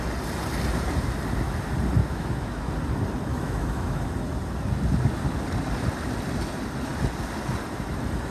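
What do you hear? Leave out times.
Ocean surf surging and churning between rocks on a rocky shore: a steady rushing with a deep rumble.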